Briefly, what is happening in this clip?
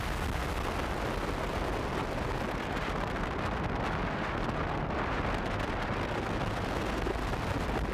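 Wind rushing and rumbling steadily over the microphone of a Honda CB150F motorcycle riding at road speed, mixed with the bike's engine running underneath.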